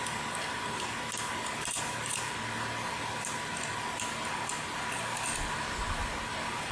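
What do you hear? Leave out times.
Small metal busbar strips and hardware clicking and tapping against plastic 18650 cell holders as they are fitted by hand: scattered sharp clicks in a few short clusters.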